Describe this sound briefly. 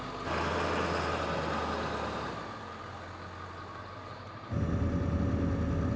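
Ford F-350 diesel pickup's engine running steadily.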